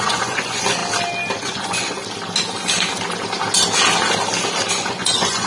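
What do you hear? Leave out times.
Echor chingri (jackfruit-and-prawn curry) bubbling as it simmers down in a metal kadai.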